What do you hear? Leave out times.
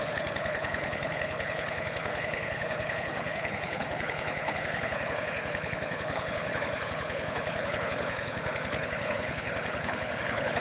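Kubota RT120 two-wheel walking tractor's single-cylinder diesel engine running steadily with a fast, even knocking beat while it drives the cage wheels through paddy mud.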